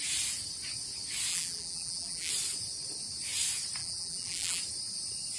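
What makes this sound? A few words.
insects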